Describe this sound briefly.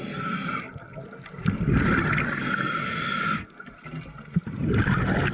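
A scuba diver breathing through a regulator underwater.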